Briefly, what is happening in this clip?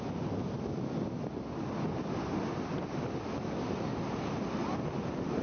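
Strong wind blowing across the microphone over the continuous rush of surf breaking on a sandy beach, swelling and easing in gusts.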